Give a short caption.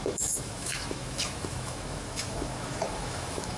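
Close-miked eating: chewing with small mouth clicks, and a metal spoon and fork clinking and scraping on a plate.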